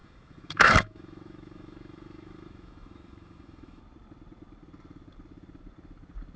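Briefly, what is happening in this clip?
Small pit bike engine running steadily at low throttle, swelling a little now and then.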